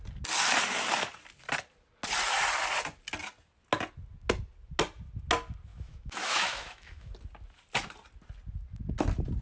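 Square-point steel shovel scraping soil across a concrete slab and tossing it into a hole: about four long scrapes with short knocks and clicks of blade, dirt and stones in between.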